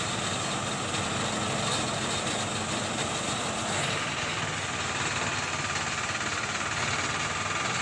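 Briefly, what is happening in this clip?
Portable engine-driven rice thresher running steadily while threshing rice, its engine and threshing drum keeping one constant mechanical sound.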